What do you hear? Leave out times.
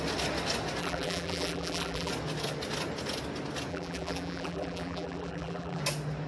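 Ratchet strap on an appliance hand truck being cranked tight around an upright vending machine: a quick run of sharp clicks from the ratchet.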